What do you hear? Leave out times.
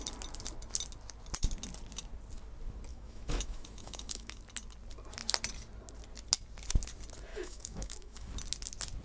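Bubble wrap packaging being pulled apart and unwrapped by hand.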